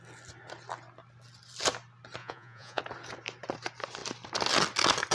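Paper rustling and crinkling as a manila envelope is opened and heat-transfer sheets are handled, with scattered light clicks, a sharp tap about one and a half seconds in and a louder stretch of rustling near the end. A low steady hum runs underneath.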